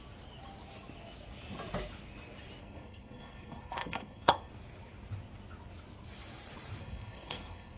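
Utensils knocking and clicking against a metal pancake griddle, the sharpest click about halfway through, then from about three-quarters of the way a soft sizzling hiss as jianbing batter is ladled onto the hot griddle.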